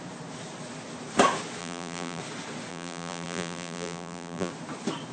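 Paper streamers and magic props being handled: faint rustling, a sharp snap about one and a half seconds in, and a few lighter clicks later on.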